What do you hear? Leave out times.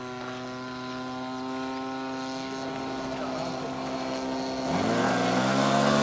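Petrol engine of a giant RC Piper Cub model plane flying overhead, its propeller buzzing at a steady pitch.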